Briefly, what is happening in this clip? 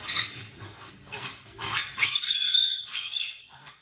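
Piglet squealing while it is picked up and held.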